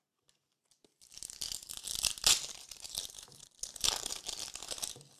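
Foil trading-card pack wrapper being crinkled and torn open by hand, in two stretches of crackling, the first starting about one and a half seconds in and the second just after the middle.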